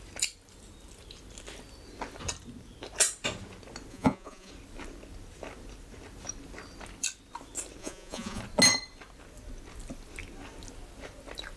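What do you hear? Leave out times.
Close-up chewing and biting of mutton curry and rice eaten by hand.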